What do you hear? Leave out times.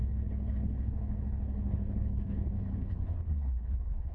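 The Jeep Cherokee XJ's 4.8-litre LS V8 heard from inside the cabin while driving.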